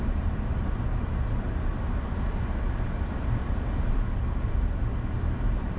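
Steady road noise of a car travelling on a freeway: a continuous rumble of tyres and air with no breaks or distinct events, heaviest in the deep low end.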